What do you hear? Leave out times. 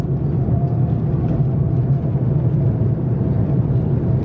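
Steady in-flight cabin noise of an Airbus A330-200 airliner: a constant low rumble of engines and airflow. Faint crinkles of plastic food and cutlery wrappers being handled come through it here and there.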